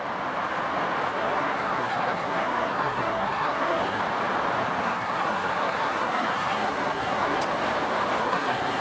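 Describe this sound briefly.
A Class 319 electric multiple unit passes close through a station, giving a loud, steady rush of wheel and rail noise.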